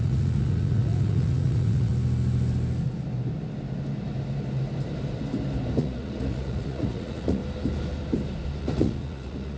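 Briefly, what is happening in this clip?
Inside a diesel express railcar: the engine drones loudly and steadily.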